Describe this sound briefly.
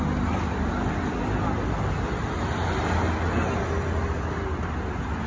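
Road traffic on a city street: vehicle engines and tyres running past with a low rumble.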